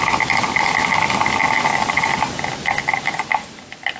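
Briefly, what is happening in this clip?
Espresso extracting from a bottomless portafilter on a La Marzocco Linea Mini and pattering into a cup: a dense crackle of dripping and pouring liquid.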